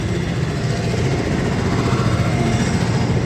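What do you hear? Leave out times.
Steady low rumble of outdoor background noise.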